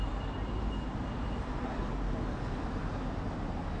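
Steady road traffic on a town high street, a continuous deep rumble of passing cars and vans. A faint thin high tone sounds over it for the first second and a half.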